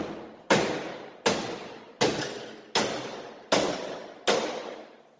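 A hatchet striking the underside of a Chevrolet's hood panel again and again, about eight evenly spaced blows less than a second apart, each with a metallic ring that dies away before the next.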